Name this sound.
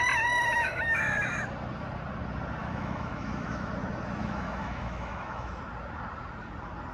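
rooster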